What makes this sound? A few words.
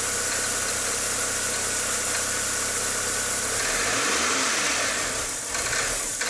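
car engine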